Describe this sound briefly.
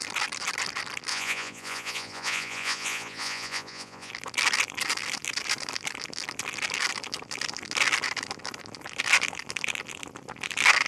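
Bialetti Mini Express moka pot on an electric coil burner, hissing and crackling irregularly as it brews, in uneven surges.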